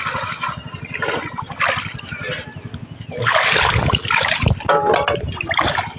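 Shallow water splashing and sloshing in irregular bursts, as of bare feet wading through muddy paddy-field water, loudest about three and a half seconds in.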